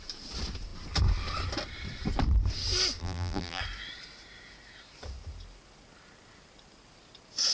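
Someone getting into the front seat of a parked van: a thud about a second in and another sharp knock a little after two seconds, with rustling of clothes and seat. Then a quiet stretch, and a short hissing sound near the end.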